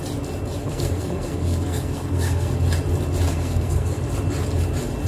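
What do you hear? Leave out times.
Kitchen knife sawing and scraping between the skin and flesh of a red snapper fillet on a plastic cutting board, in quick repeated strokes, over a steady low hum.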